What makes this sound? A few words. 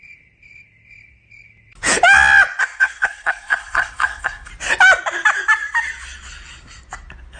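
laughter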